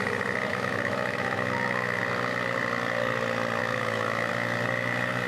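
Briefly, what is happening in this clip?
Quad bike (ATV) engine running at a steady, even speed while wading through water.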